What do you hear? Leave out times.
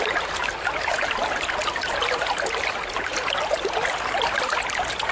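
A small stream of water falling into a koi pond, trickling and splashing steadily with a fine, crackly patter and no pauses.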